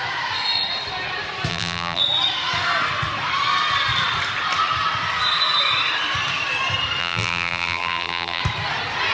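Gym ambience during an indoor volleyball match: spectators chattering and a ball bouncing on the hardwood floor in repeated thumps, with a few short high squeaks about a half, two, and five and a half seconds in.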